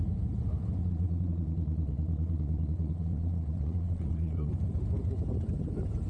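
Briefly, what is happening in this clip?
Harley-Davidson motorcycle's V-twin engine running at low speed through city traffic, a steady low engine note heard from the bike itself.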